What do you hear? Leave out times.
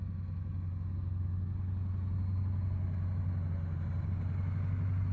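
Ford dually pickup's 7.3-litre Powerstroke V8 turbo-diesel running steadily under load while it pushes snow with its plow.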